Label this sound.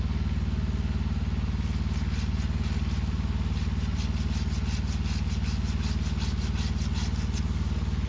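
pruning saw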